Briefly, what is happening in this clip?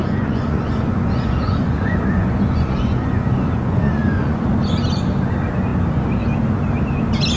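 Dawn chorus of many Australian birds calling and singing over a steady low rumble.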